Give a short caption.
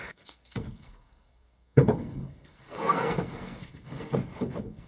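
Nails being driven into the OSB sheathing of a small porch roof.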